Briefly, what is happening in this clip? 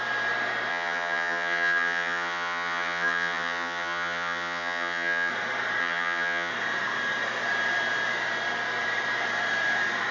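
Handheld hair dryer blowing steadily, a constant rush of air with a high whine from its motor.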